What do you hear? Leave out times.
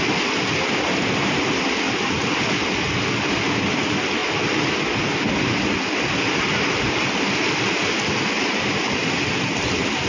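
Propeller wash of the passenger ship Sabuk Nusantara 106 churning the water beside the quay: a steady rushing, with the ship's engine running underneath.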